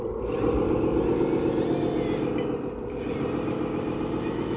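1/14-scale RC Volvo A40G articulated dump truck driving loaded over gravel, its drive running steadily.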